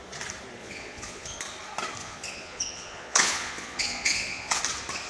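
Badminton rally: sharp smacks of rackets hitting the shuttlecock, echoing in a large hall, the hardest about three seconds in, with short squeaks of shoes on the court between shots.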